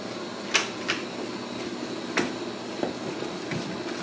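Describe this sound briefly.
Kittens playing on a tile floor and a cardboard scratcher: a handful of sharp, light clicks and taps, over a steady low room hum.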